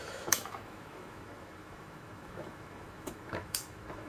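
A few short, sharp clicks and taps from eating and handling durian at a close microphone: one about half a second in, three in quick succession a little after three seconds, and one near the end.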